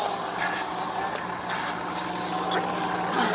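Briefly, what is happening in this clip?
A person trapped under a car cries out in long, wavering wails, several in a row with short breaks.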